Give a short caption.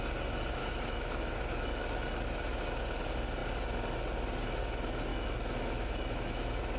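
Heavy diesel construction machinery, such as an excavator, running steadily.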